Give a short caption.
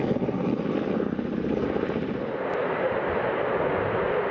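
Military aircraft flying past one after another, with abrupt changes between them.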